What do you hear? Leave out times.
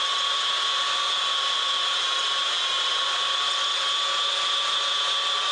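Car engine running at road speed, heard from inside the cabin as a steady, loud, high whine whose pitch sinks and climbs slowly a few times.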